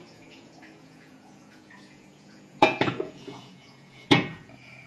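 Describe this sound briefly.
Metal cookware clanking.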